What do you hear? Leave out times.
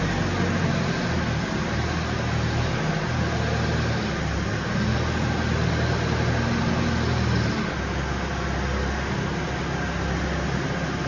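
JLG telehandler engine running steadily, its low pitch shifting up and down in steps as the machine is worked.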